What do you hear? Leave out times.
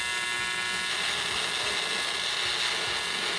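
AC TIG arc on aluminium from a YesWelder TIG 250P AC/DC, making a steady pitched buzz.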